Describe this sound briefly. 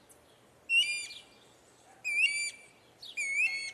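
Guira cuckoo calling.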